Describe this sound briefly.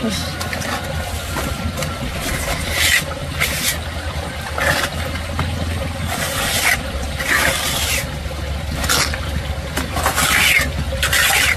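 Plastering float scraping and rubbing over wet cement render in irregular strokes, some sharper and louder than others, over a steady low hum.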